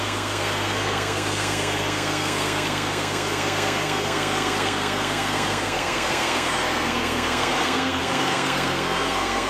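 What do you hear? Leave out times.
Diesel engine and hydraulics of a bucket-loading machine running steadily under load as the arm raises a full bucket, the engine note stepping up and down in pitch several times.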